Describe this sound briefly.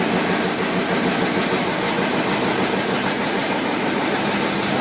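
Shell-processing line machinery running, with motors and a stainless-steel perforated conveyor carrying top shells, making a loud, steady mechanical noise.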